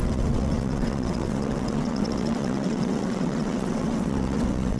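Steady low hum of the bass boat's motor running.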